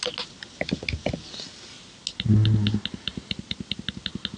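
Computer keyboard keys clicking: a few scattered taps, then a steady run of about five taps a second as one key is pressed over and over, stepping down through an autocomplete list. A brief low hum, like a murmured "mm", comes about halfway.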